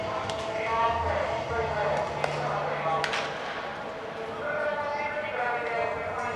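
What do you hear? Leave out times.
Voices calling and talking in a large indoor stadium during batting practice, with sharp cracks of a bat hitting balls.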